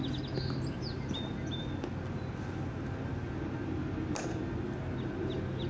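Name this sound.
guard drill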